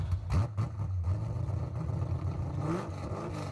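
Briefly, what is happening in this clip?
1988 Ford Mustang engine on a cold start.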